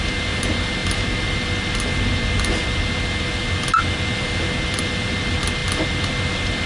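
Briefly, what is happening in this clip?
Computer mouse clicking now and then over a steady faint hiss and hum.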